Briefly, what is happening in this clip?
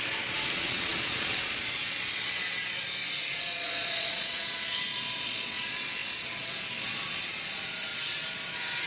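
Handheld angle grinder with a cutting disc cutting through stainless steel sheet: a loud, steady grinding hiss over the motor's whine, which wavers slightly in pitch.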